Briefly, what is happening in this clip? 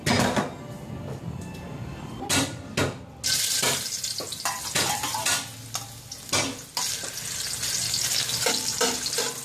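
A few sharp knocks of utensils on a wok.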